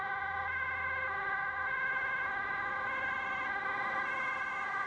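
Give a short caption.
Two-tone siren of a Dutch ambulance on an emergency run, switching steadily between a high and a low note over road traffic noise. The siren grows clearer as the ambulance comes closer.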